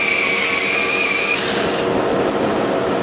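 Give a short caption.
Electric drill spinning a foam-backed sanding disc against a green butternut bowl: a steady motor whine over the rush of abrasive on wood.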